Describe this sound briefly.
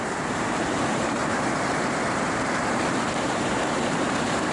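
Flowing water rushing steadily, an even hiss with no breaks.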